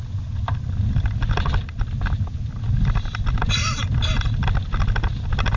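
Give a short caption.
Vehicle driving over a rough dirt road, heard from inside the cabin.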